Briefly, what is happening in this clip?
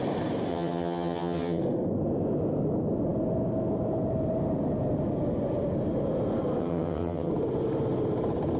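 Go-kart engine running steadily while the kart laps a wet track, heard onboard.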